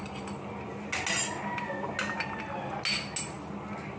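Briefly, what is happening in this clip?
Metal spoon stirring an iced cappuccino in a drinking glass, clinking against the glass in irregular taps, a few of them ringing briefly.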